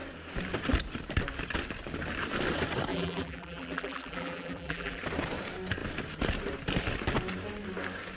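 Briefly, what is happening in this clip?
Mountain bike riding down a rough trail: tyres rolling over dirt and rock.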